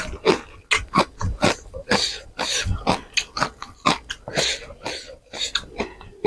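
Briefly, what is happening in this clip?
Close-up sound of a person chewing food.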